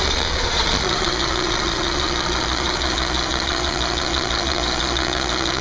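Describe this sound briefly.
Forklift engine running.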